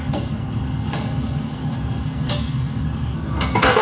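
Kitchen utensils clinking against dishes: a few light, separate taps, then a louder clatter near the end, over a steady low hum.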